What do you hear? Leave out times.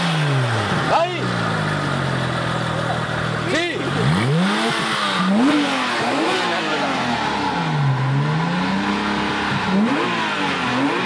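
Porsche 911 GT3 flat-six engine revved hard in a series of blips. Each rev climbs quickly and falls away slowly.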